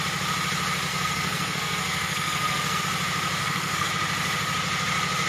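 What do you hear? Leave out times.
Band saw ripping a log lengthwise, running steadily with a high whine over the throb of the 24 hp Dongfeng diesel engine that drives it.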